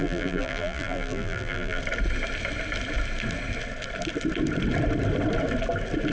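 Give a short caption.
Scuba diver's regulator breathing, heard underwater.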